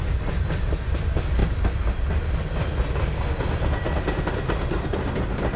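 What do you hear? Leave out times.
Freight train cars rolling past at close range: steel wheels running on the rails, a steady low rumble with rapid clicks.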